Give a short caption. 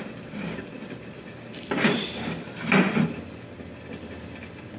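Nonstick wok handled on a gas stove's metal grate, clunking against it.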